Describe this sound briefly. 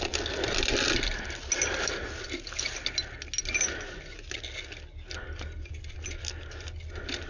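Metal rigging hardware clinking and jingling with dry brush rustling, as recovery rigging is hooked around a wheel of a crashed car. There are scattered small clicks and a few sharper clinks.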